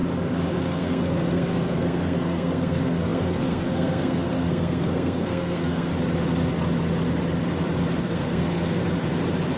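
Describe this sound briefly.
Yanmar 850 combine harvester running steadily under load while cutting and threshing rice, heard close up from the operator's seat: a constant engine drone mixed with the noise of the cutting and threshing machinery.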